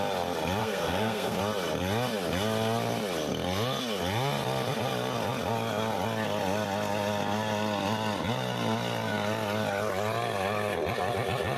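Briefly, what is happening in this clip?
Chainsaw cutting through a thick chestnut beam, the engine note wavering up and down as the chain bites and the saw labours under load.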